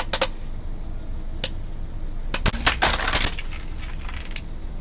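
Hard plastic mask cracking and splintering under a slowly rolling car tyre. A few sharp cracks in the first half-second and one at about a second and a half, then a dense burst of cracking about two and a half to three and a half seconds in, the loudest part, with scattered cracks after it over a low rumble.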